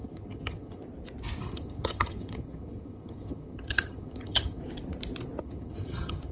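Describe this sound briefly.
Small crafting noises: sticky tape and a small photo handled on a table, with scattered sharp clicks and a few short rasping tears.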